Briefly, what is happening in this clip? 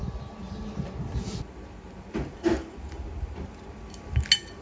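Kitchen handling sounds.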